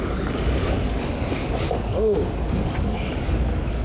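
Steady low rumble of wind buffeting the microphone at an open-air car market, with a brief faint voice in the background about two seconds in.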